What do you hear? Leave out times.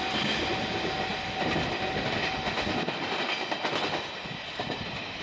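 Two-car JR Shikoku 1000 series diesel railcar set running through a station at speed without stopping.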